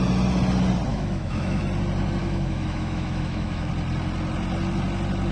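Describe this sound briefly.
Tumosan 8195 tractor's diesel engine running steadily under load as its rear wheels sit dug into soft ploughed soil.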